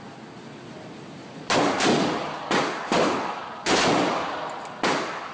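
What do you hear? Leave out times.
AK-pattern rifle firing shots in irregular groups, some spaced well apart and some in quick succession, about sixteen in all. Each shot rings out with a long echo off the walls of the indoor range.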